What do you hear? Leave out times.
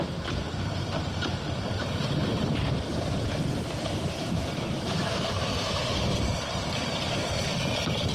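Romney, Hythe & Dymchurch Railway's 15-inch-gauge steam locomotive Green Goddess moving along the platform.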